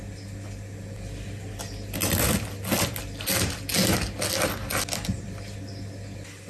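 Kitchen knife cutting through crisp, cheese-topped toasted bread on a wooden board: a run of crunching strokes, the loudest about three and a half to four seconds in.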